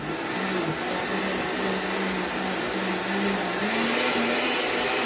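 Countertop blender running at speed, blending water, leafy greens and protein powder into a green liquid. It starts abruptly with a steady motor whine, and the pitch rises a little about three and a half seconds in.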